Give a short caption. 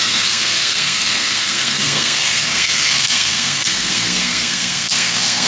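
Sliced pork belly frying in butter in a non-stick pan, a steady sizzle with occasional sharp clicks.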